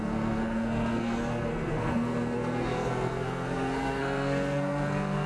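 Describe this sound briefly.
Porsche Boxster S race car engine pulling hard under acceleration.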